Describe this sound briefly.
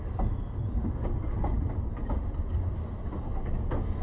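Railroad caboose rolling along the track, heard from its open end platform: a steady low rumble with irregular clicks and clanks from the wheels and running gear.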